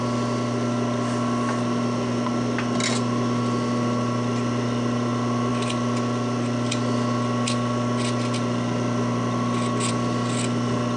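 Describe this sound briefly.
Scissors snipping through fabric in short, irregular cuts, trimming a doll dress's seam allowances.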